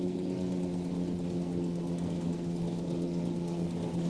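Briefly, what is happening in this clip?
Fordson Super Dexta's three-cylinder diesel running under steady load, powering a JF MS5 side-mounted combine harvester threshing wheat.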